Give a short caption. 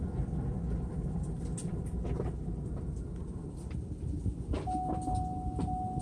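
Car running at low speed, a steady low engine and road rumble heard from inside the cabin.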